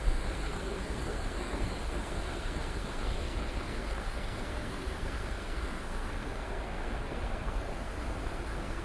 大佳里, Taipei city - Aircraft flying through
Traffic Sound, Aircraft flying through, Binaural recordings, ( Keep the volume slightly larger opening )Zoom H4n+ Soundman OKM II